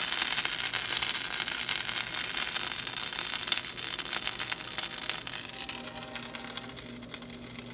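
A pancake sizzling in butter in a nonstick frying pan: a steady crackling hiss that grows fainter near the end.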